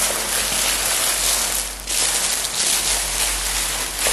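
Thin plastic carrier bag crinkling and rustling continuously as a paper-wrapped food parcel is worked out of it, with a brief lull about two seconds in.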